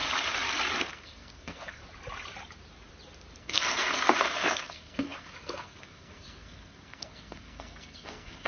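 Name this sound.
water, cleaver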